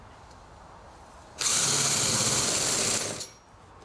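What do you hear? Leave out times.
A few sharp knocks as a wooden board is turned over and set down on the bench.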